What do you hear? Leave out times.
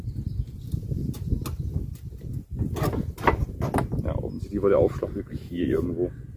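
Scattered clicks and knocks from a steel pry bar levering a dented Volvo V70 front wing back out against a wooden wedge, as the sheet metal is pushed and the tools shift.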